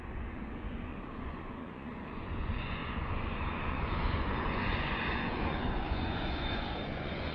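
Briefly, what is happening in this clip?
McDonnell Douglas MD-82 airliner on landing approach, its two rear-mounted Pratt & Whitney JT8D turbofans giving a steady low rumble and a thin high whine.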